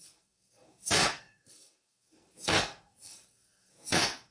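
Ball of bread dough slammed down hard onto the kitchen counter three times, about a second and a half apart, as part of kneading.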